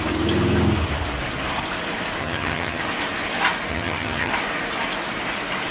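Food sizzling in a hot frying pan on high heat: a steady hiss with a few sharp pops. A brief low hum sounds about half a second in.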